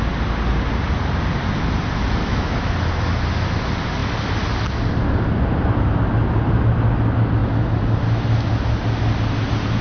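Steady rumble and hiss of road traffic, with a low drone underneath. The hiss thins out about halfway through while the drone grows a little stronger.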